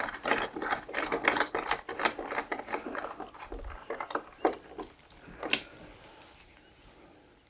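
Screwdriver tightening the wing-mounting screws of a foam RC model airplane: a run of faint, quick small clicks and ticks as the screw is turned, thinning out about five and a half seconds in and dying away to near silence.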